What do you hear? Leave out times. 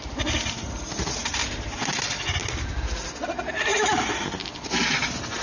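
Slowed-down scuffle sounds from a slow-motion self-defence struggle: drawn-out, deep vocal shouts and grunts that glide downward in pitch.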